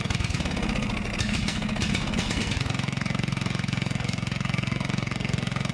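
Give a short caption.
Briggs & Stratton engine of a garden tractor running at about quarter throttle through a short straight pipe, loud and steady.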